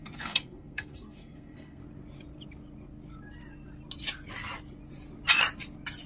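Stainless-steel serving spoon clinking and scraping against steel bowls and plates as fish curry is dished out onto rice: scattered short strokes, with a quiet stretch in the middle and the loudest clinks in the second half.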